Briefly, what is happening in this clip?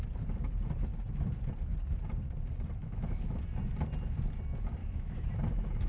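Car driving on a dirt road, heard inside the cabin: a loud, steady low rumble of tyres and body on the rough surface, with small knocks and rattles now and then.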